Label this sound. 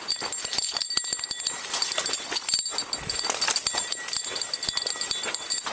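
rustling vegetation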